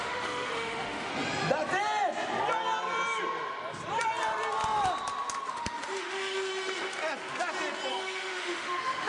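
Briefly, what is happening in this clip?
A handball bouncing on a sports hall floor as players dribble, heard through shouting voices that echo in the large hall.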